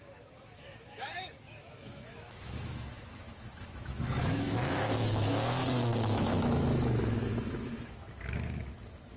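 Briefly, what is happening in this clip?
V8 cars rumbling as they drive slowly past.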